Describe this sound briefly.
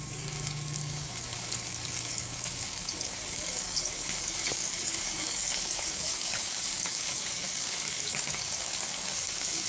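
Flour-coated chicken skin deep-frying in hot oil in a wok: a steady sizzle full of small crackling pops.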